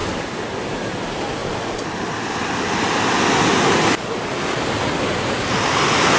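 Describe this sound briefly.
Surf breaking on a sandy beach.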